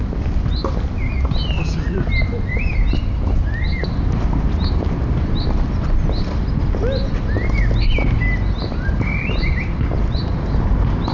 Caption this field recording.
youths playing tennis on two tennis courts, a girl is jogging, someone's practising at the basketball hoop